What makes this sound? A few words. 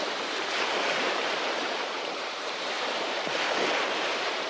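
waves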